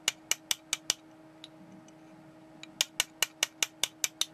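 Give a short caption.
Light hammer taps on the back of a flat graver made from a hardened concrete nail as it cuts into a coin.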